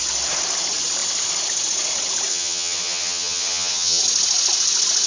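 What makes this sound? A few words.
stream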